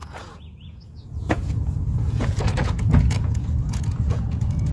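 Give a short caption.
Cordless drill driving a step bit through a plastic trim panel to widen a hole, its motor running steadily.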